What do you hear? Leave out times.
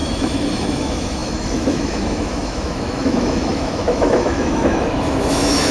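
A TGV high-speed trainset rolling slowly past along the platform with its wheels squealing on the rails.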